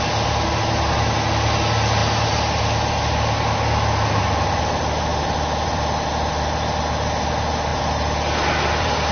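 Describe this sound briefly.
CNC-converted Grizzly G0704 milling machine running as it machines holes in aluminium extrusion: steady spindle and motor hum over a constant hiss.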